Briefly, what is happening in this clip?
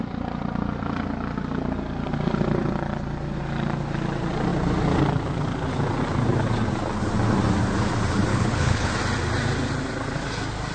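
Air rescue helicopter's rotor and turbine engines as it flies overhead and comes down to land.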